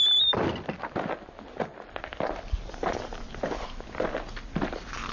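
A brief high-pitched squeal lasting under a second, wavering and dropping slightly, followed by scattered light clicks and taps.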